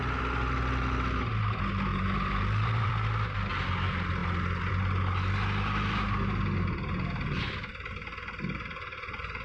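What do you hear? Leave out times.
Mahindra tractor's diesel engine running under heavy load as it hauls a fully loaded trailer, with a JCB backhoe loader's engine pushing from behind.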